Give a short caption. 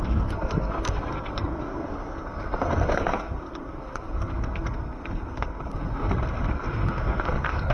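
Low rumble of wind and road noise while riding an e-bike.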